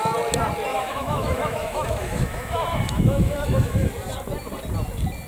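Distant shouts and calls from voices on and around a football pitch, loudest in the first second or two, over low outdoor rumble.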